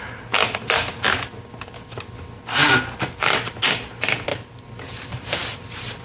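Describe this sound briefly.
Paper being fed into a Royal Model P portable typewriter: a scattering of sharp, irregular clicks from the platen knob and carriage as the sheet is rolled through.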